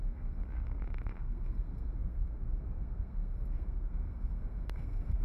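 Lexus car heard from inside the cabin while driving: a steady low rumble of road and engine noise, with a single sharp click about four and a half seconds in.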